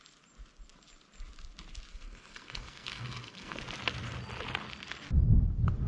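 A loaded touring bicycle approaching on a wet road: faint tyre hiss with fine crackling, its low rumble slowly growing louder. About five seconds in the sound cuts to a louder low rumble of wind on the microphone.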